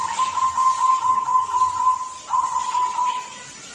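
A young perkutut (zebra dove) cooing: one long, slightly trilled coo of about two and a half seconds, then a shorter one that ends about three-quarters of the way through.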